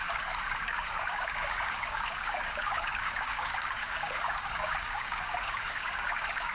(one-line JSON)
{"title": "River Dudwell, UK - River Dudwell in Winter", "date": "2017-01-22 12:50:00", "description": "Recording of the River Dudwell on a cold January afternoon. With little rain recently the strength of the river was relatively light. Some parts of the river had iced up. Tascam DR-05 internal microphone, wind muff.", "latitude": "50.97", "longitude": "0.33", "altitude": "79", "timezone": "GMT+1"}